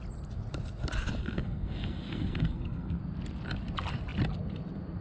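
Close rustling and crackling with a few sharp clicks, over a low steady rumble: handling noise near the microphone.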